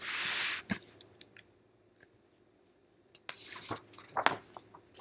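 A soft breath near the microphone, then a few sharp, soft clicks spread through a quiet pause.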